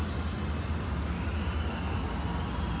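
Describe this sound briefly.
Loud, steady noise of a packed, sold-out arena crowd, with a heavy low rumble.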